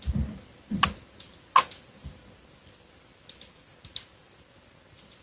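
A few faint computer mouse clicks in near silence, the loudest a little over one and a half seconds in, then only a few tiny ticks.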